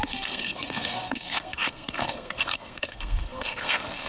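Metal spoon clinking and scraping against a frying pan as egg and soya chunks are stirred, in quick, irregular clicks.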